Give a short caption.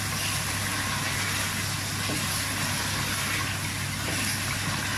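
Meat curry sizzling and simmering in a metal pot over a steady low hum, with a wooden spoon stirring and giving a few light knocks.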